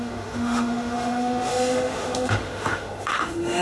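Card pages of a handmade paper album being handled and unfolded by hand: soft rustling with two sharp taps, one about two and a half seconds in and one near three and a quarter seconds.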